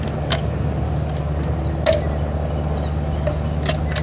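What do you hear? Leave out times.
Sharp single clicks from a hand-pumped two-part foam dispensing gun as it injects structural marine foam into a hole in a fiberglass deck.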